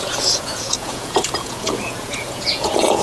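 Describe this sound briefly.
Metal spoon clinking and scraping against a ceramic noodle bowl as the last bits of soup are scooped up, a few separate clicks.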